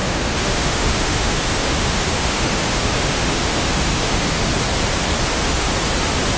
NOISE-PINK-10VU
10dBVUfs, Noise, Pink